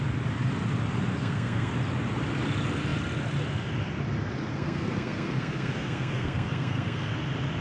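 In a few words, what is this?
locomotive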